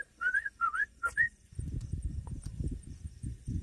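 A person whistling a quick run of about five short notes that rise and waver. This is followed, from about halfway through, by a low rumbling rustle.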